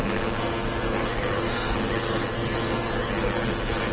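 Room tone of a screen recording: a steady hiss with a constant high-pitched electrical whine and a low hum, and no other sound.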